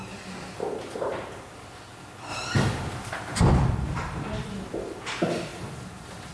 Constitució, La Bordeta, Barcelona, Barcelona, Spain - Study group in Constitució 19 library
I think this is a collectively organised library. Above us on a mezzanine were some kids that seemed to be meeting to do homework.
recorded on a Zoom H4n.